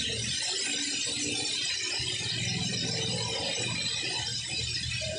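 Breaded chicken pieces deep-frying in a pan of hot oil, sizzling and crackling steadily.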